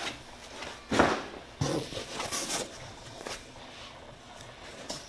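Rustling and knocking of black foam packing being lifted out of a cardboard box, with a louder scrape about a second in and a knock shortly after, then smaller rubbing and clicking.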